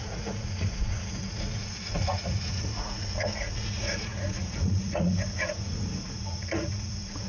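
A few faint, scattered clicks and taps of small metal parts being handled as a drive belt is fitted by hand to a Wilesco D101 toy steam engine and its line shaft. A steady faint hiss runs underneath.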